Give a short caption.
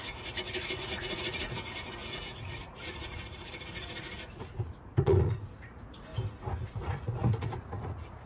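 Metal scrubbing pad scouring a wet cast iron griddle in quick, scratchy strokes, stripping the old seasoning and rust loosened by a lye soak.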